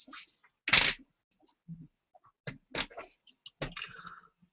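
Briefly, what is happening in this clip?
Computer keyboard typing: irregular keystroke clicks.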